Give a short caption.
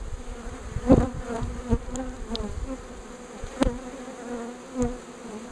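A swarm of honeybees buzzing around an open hive, a steady hum with individual bees passing close by, their pitch wavering as they fly past. A few sharp clicks sound now and then.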